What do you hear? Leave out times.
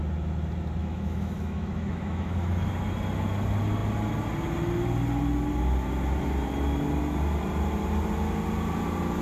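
Jeep Wrangler TJ's 4.0-litre inline-six running on a chassis dyno.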